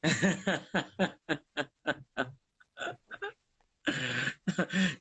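Men laughing: a run of short laughs that spaces out and fades, then a louder burst of laughter near the end.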